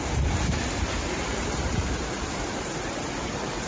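Heavy rain pouring down steadily onto a concrete lot, a constant hiss. A couple of brief low thumps on the microphone come about half a second in.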